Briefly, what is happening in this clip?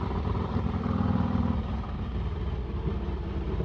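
Vincent 1000cc V-twin engine with an open straight-through exhaust, heard from the rider's seat while under way.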